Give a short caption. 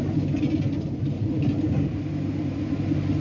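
Steady low machinery rumble with a constant hum, with faint ticks now and then.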